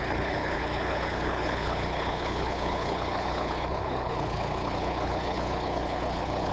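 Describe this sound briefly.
Honda GX390 single-cylinder petrol engine running steadily, driving a pressure washer's belt-driven pump.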